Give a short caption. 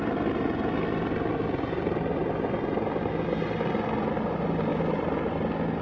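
Bell 412 twin-engine helicopter with a four-blade main rotor flying overhead.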